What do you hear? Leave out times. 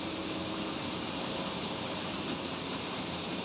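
Sugarcane harvester's diesel engine running steadily under load as the machine works through the cane, a loud continuous mechanical roar.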